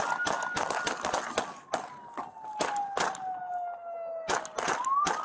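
Police car siren on a slow wail, sliding down in pitch and rising again about four and a half seconds in, over a run of sharp, irregular knocks and clatter.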